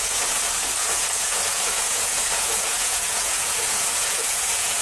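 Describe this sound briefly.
Coriander leaves, tomatoes and shallots frying in oil in a nonstick pan, sizzling with a steady hiss while a wooden spatula stirs them, with scattered soft knocks and scrapes of the spatula against the pan.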